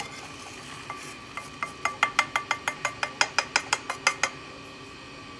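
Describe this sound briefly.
Roasted whole spices slide from a non-stick pan into a steel mixer jar.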